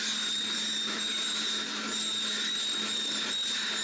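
Steady industrial machine noise: an even hiss with a constant low hum and a high whine running through it.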